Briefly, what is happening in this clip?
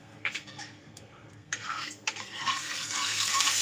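A spatula knocking and scraping in an iron karahi.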